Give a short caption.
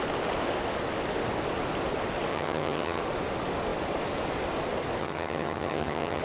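A river rushing steadily between volcanic rocks: the Rio Grande's continuous flowing-water noise.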